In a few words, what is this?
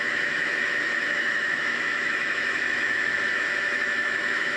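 milling machine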